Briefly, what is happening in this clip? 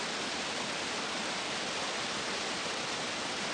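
River rapids.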